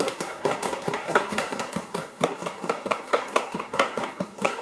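Raw eggs being beaten lightly by hand in a plastic tub: a utensil clicking and slapping rapidly and regularly against the tub's sides and bottom, several strokes a second.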